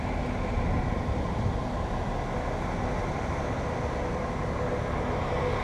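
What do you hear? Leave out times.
Steady rumble of wind on an action camera's microphone from a bicycle riding along a paved promenade, with faint steady hums underneath.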